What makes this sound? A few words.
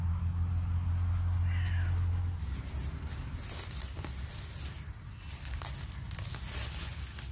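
plants tearing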